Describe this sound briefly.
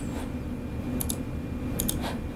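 Computer mouse and keyboard clicks: a dozen or so scattered, sharp clicks, irregularly spaced and now and then in quick pairs.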